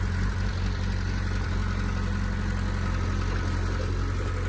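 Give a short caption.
Komatsu D20P bulldozer's diesel engine running steadily with a low drone, with no clear revving.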